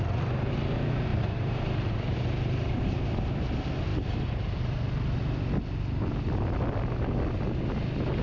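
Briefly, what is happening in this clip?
1994 Kawasaki Vulcan 500's parallel-twin engine, heard close up from the handlebars.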